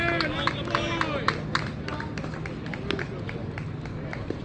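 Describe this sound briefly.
Baseball game sound: players and dugouts calling and shouting over a steady outdoor background.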